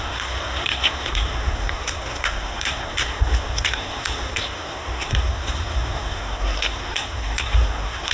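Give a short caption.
Eurasian three-toed woodpecker pecking and prising at conifer bark while foraging for wood-boring insects.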